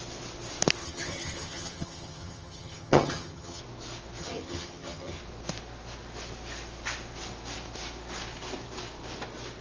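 Handheld camera handling and rustling with a few soft knocks, the loudest about three seconds in, over a steady low hum.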